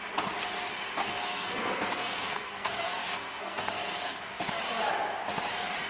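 Fully automatic round-bottle labeling machine running with glass jars on its conveyor: a short hiss, each opening with a click, repeats a little more than once a second, one for each label fed out and wrapped onto a passing jar, over the steady hum of the conveyor.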